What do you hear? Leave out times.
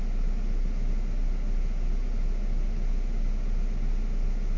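Loud, steady low rumble of a city bus driving, engine and road noise heard from inside the passenger cabin.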